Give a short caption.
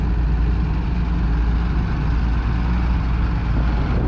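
Mercedes-Benz Atego 1523 truck's six-cylinder diesel engine running as the truck drives and manoeuvres, its note rising and falling.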